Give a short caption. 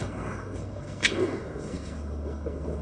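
Thread being pulled through the sole and upper of a sneaker during hand-stitching.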